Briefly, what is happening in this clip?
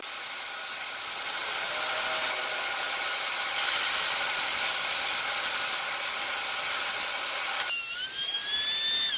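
Handheld electric router running with a high whine that dips and recovers in pitch as the bit cuts along the edge of a clamped wooden board. This whine takes up roughly the last two-thirds. Before it there is a steadier machine hiss.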